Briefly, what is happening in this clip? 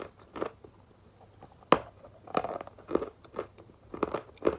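Wet "Valuichik" chalk being bitten and chewed: a continual run of sharp, irregular crunches with wetter chewing sounds between them.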